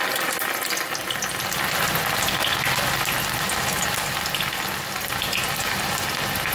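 Fresh ginger strips just added to hot oil, frying in a small pot: a steady sizzle with frequent small crackles and pops.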